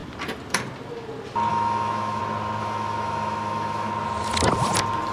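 A steady electric hum with a single high whine over it switches on abruptly about one and a half seconds in and holds steady; rattling knocks join it near the end.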